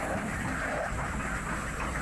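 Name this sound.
excavator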